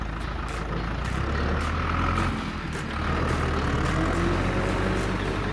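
Truck engine running, a steady heavy low rumble that swells twice.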